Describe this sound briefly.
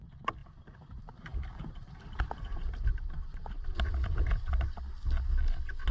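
Underwater sound picked up by a diver's camera.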